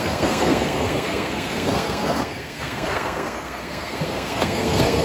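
Small waves breaking and washing up the beach, with wind on the microphone. The surf swells about half a second in and again near the end.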